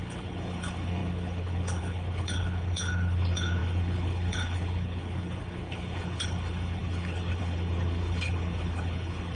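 Metal fork and spoon clinking against a ceramic bowl of pho: scattered light clinks, several ringing briefly, over a steady low hum.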